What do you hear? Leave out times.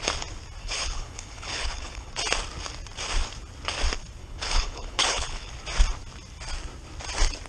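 Footsteps crunching through a thick layer of dry fallen leaves at a steady walking pace.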